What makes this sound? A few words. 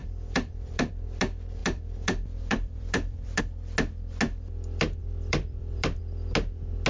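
knocking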